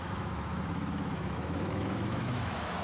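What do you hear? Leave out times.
Road traffic.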